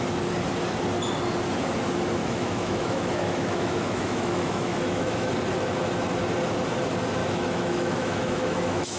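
An MTR M-Train metro train standing at an underground station platform, its onboard equipment humming with a steady mix of tones over a noisy bed. About eight and a half seconds in, a high hiss starts suddenly.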